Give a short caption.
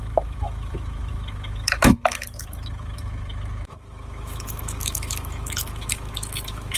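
A car tyre rolling slowly over small objects and crushing them: sharp cracks and snaps, a few of them very loud, over the low steady hum of the car's idling engine.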